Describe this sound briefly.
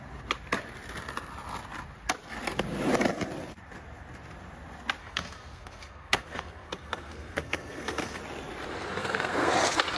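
Skateboard urethane wheels rolling over a concrete walkway, with many sharp clacks along the way.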